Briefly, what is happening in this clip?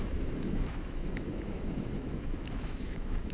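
Wind rushing over an action camera's microphone in paraglider flight: a steady, loud low rumble of buffeting airflow.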